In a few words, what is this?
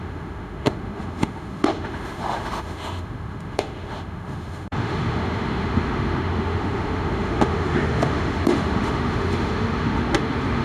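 catcher's mitt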